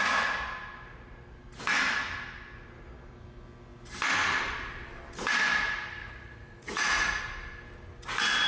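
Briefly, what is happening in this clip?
Pneumatic air-cylinder clamps of a radius forming machine actuating one after another.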